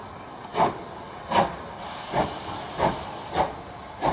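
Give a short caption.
Steam locomotive starting away with a train: a steady hiss of steam.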